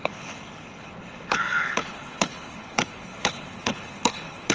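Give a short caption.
Hatchet chopping a thin branch on a wooden chopping block.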